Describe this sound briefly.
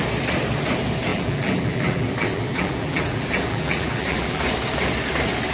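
LSD 700B automatic high-speed paper bag making machine running: a steady mechanical din with a fast, even clatter that keeps up throughout.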